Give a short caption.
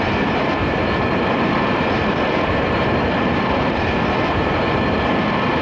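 Airbus A220-300 jet airliner on approach with its landing gear down, its engines making a steady, even noise with a thin high tone running through it.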